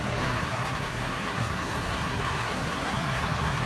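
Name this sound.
truck engine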